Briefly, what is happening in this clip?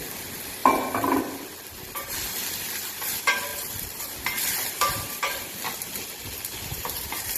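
Brown rice frying and sizzling in hot olive oil in a stainless steel saucepan while it is stirred with a wooden spatula.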